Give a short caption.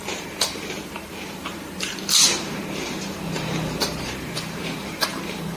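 Close-miked eating: chewing and biting with scattered sharp crisp clicks and crunches.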